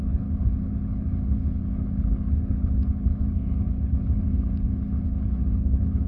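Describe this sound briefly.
A steady low rumble with a held hum over it, unchanging throughout, with a few faint clicks.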